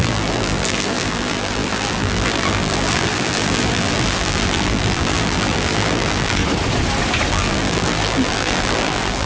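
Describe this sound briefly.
Steady rushing noise of wind on the microphone and rough, choppy water.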